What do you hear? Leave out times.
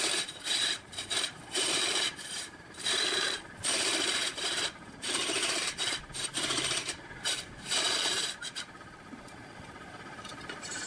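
Turning tool cutting a large log spinning on a wood lathe: a coarse rasping scrape as the blade shaves the wood and throws off chips.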